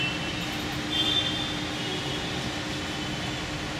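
Steady mechanical room hum with a constant low tone, with a brief faint high whine about a second in.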